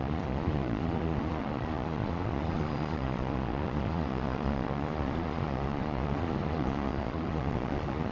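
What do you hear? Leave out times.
A steady low rumble of heavy vehicle noise, even and unbroken, with no distinct passes or other events standing out.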